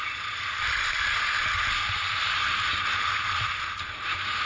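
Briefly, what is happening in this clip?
Skis sliding and scraping over packed snow at racing speed, with wind rushing over an action camera's microphone: a steady hiss that swells and eases with speed and turns, broken by a few sharp knocks.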